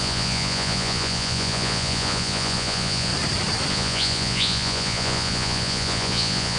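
Steady, high-pitched insect drone, with a few short, faint chirps about four and a half seconds in and again near the end.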